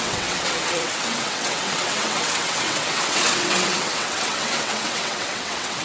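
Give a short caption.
Steady rain falling on wet concrete paving.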